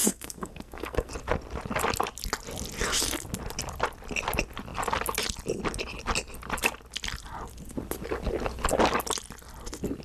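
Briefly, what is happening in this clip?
Close-miked slurping and wet chewing of Chapagetti black-bean-sauce instant noodles.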